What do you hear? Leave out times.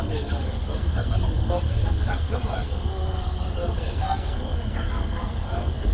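Cabin noise of a coach bus running at highway speed.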